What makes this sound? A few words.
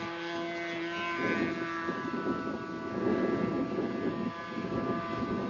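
model airplane engine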